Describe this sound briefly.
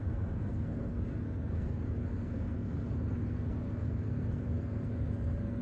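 Steady engine and road noise heard from inside a tour bus on the move.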